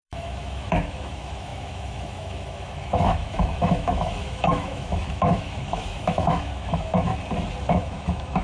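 Wooden spatula stirring chopped onions in a nonstick frying pan, scraping and knocking against the pan, over a steady frying sizzle. A single sharp knock comes about half a second in, and the stirring strokes start about two and a half seconds in, roughly one or two a second.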